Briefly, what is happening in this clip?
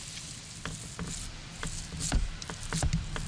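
Hands kneading and squeezing raw meatloaf mixture in a plastic bowl.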